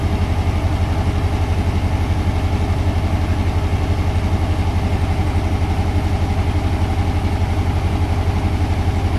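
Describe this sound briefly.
Hoover DXOA69HC3B front-loading washing machine running with a steady low hum and even mechanical drone, unchanged throughout.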